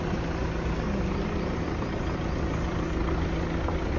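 A car engine running steadily, a low even hum.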